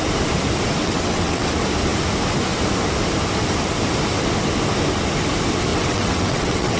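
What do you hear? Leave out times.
Steady rushing of a waterfall pouring over rock into a deep plunge pool, filmed close.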